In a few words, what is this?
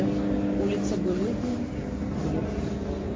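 hum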